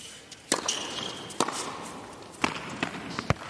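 Tennis ball struck by rackets in a rally, four sharp hits about a second apart.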